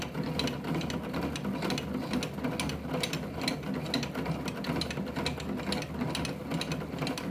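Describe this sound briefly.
Hand-turned bat rolling machine pressing a composite baseball bat between its rollers, a steady mechanical whir with fast clicking.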